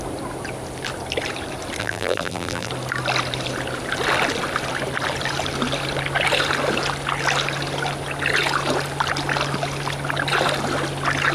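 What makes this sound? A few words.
kayak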